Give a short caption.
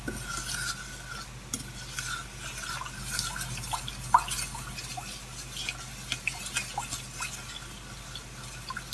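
Wooden spoon stirring melted butter and sugar in a stainless steel saucepan, with light scattered clicks of the spoon against the pan.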